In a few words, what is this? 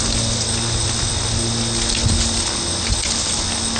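horse hooves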